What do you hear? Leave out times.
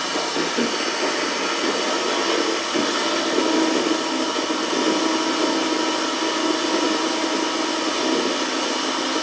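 FM tuner board's audio through a speaker, tuned to about 74 MHz where it has found a signal.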